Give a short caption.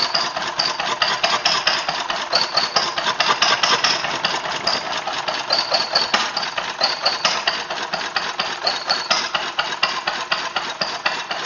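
Bruneau 12 hp vertical single-cylinder stationary petrol engine running steadily with a fast, even beat and mechanical clatter.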